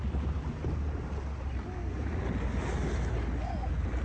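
Wind on the microphone and sea water rushing and lapping along a small boat's hull, over a low steady rumble from the boat's engine.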